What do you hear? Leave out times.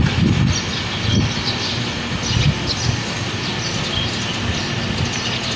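Outdoor ambience with faint, scattered bird chirps over a steady background hiss.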